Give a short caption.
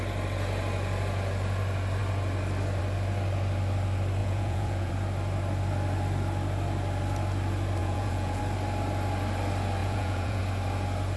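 Diesel farm tractor engine running with a steady low note as it slowly pulls a trailer fully loaded with coconuts over soft, wet soil.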